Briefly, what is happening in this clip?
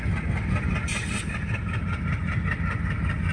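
Passenger train running at speed: wheels clattering rapidly over the rail joints over a steady rumble.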